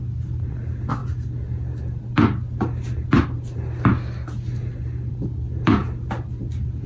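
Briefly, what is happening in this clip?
Tennis ball bouncing and being caught, heard as a handful of sharp thuds at uneven intervals over a low steady hum.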